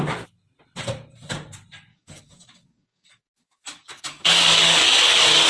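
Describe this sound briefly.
Clicks, rattles and knocks as the blade cap is fitted onto a Cookwell bullet-style blender cup and the cup is seated on the motor base.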